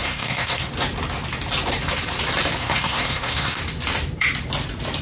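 Plastic bag crinkling and rustling in a quick run of small crackles as a portable heat sealer is slid along its open edge to seal it shut.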